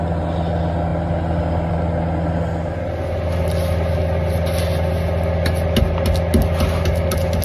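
A steady low machine hum, with a few light taps and knocks about five and a half to six and a half seconds in.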